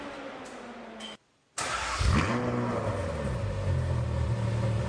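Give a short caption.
Ferrari V12 engines free-revving at standstill. First a Ferrari 599 GTO's V12 is blipped and its pitch falls back slowly.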